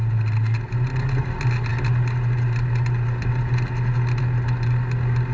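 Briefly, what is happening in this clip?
Off-road vehicle engine running at low trail speed, its pitch stepping up and down as the throttle changes over the ruts.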